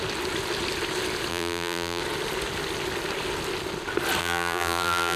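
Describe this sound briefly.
Water being poured into a cast-iron cauldron, a steady pouring and trickling. The sound changes abruptly several times.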